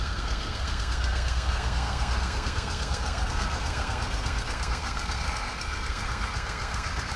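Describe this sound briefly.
Low, steady rumble of a motor vehicle's engine.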